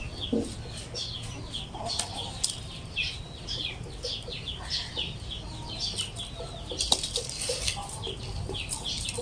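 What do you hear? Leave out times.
Rattan strands rustling and ticking against each other as they are worked through the weave of a basket by hand, a dense run of small crackling clicks.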